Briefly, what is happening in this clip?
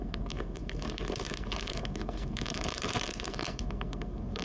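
Clear plastic packaging bags crinkling and rustling as they are handled, in irregular stretches, with scattered sharp clicks.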